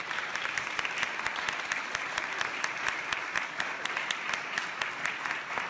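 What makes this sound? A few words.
applause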